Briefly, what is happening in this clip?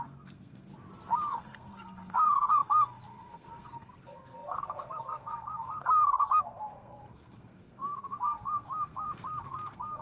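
Local zebra dove (perkutut) cooing.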